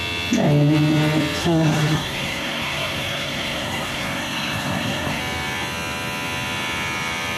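Electric hair clipper running with a steady buzz as it shaves a baby's head.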